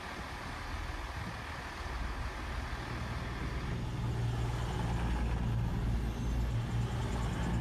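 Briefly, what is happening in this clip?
Avanti West Coast Class 221 Super Voyager diesel multiple unit pulling into the platform.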